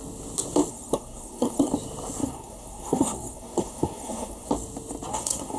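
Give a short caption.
Paper pages of a large book being handled and turned: a string of short, soft rustles and clicks.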